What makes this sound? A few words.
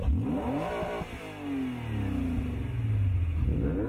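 car engine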